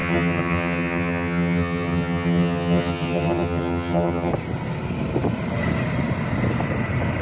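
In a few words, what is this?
combine harvester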